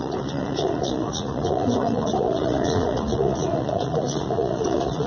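A flock of domestic pigeons cooing continuously, many birds overlapping, as they feed on grain on the ground.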